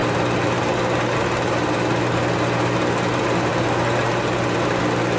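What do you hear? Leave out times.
Film projector running: a steady mechanical whir with a rapid, even clatter and a constant low hum.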